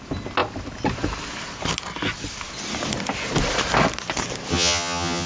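Handling noise from a handheld camera being turned around inside a car: a string of irregular clicks and knocks with swells of rustling.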